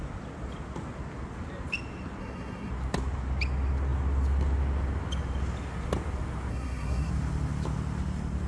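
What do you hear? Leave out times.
Tennis rally on a hard court.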